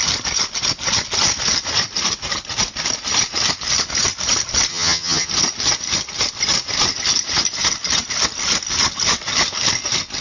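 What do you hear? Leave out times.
Metal crown bottle caps shaken together in a steady, rapid rhythm, giving a continuous bright metallic rattle.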